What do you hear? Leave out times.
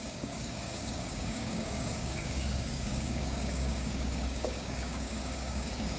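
Garlic paste sizzling steadily in a large pot of hot oil with whole spices, stirred with a long metal spatula that now and then knocks against the aluminium pot.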